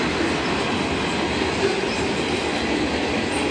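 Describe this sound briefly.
Freight cars of a CSX manifest train rolling past at speed, the steady noise of steel wheels running over the rails without let-up.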